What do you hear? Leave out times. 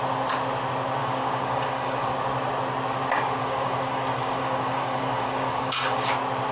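Metal tongs clanking against a stainless steel sauté pan as spaghetti is tossed, about nine short, sharp clanks at irregular intervals over a steady background hum.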